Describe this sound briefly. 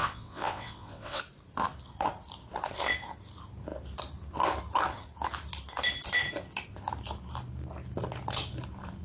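A thick slate pencil being bitten and chewed.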